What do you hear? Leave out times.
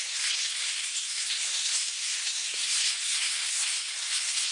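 A steady crackling hiss, a dense run of fine crackles over a high hiss, sounding like sizzling.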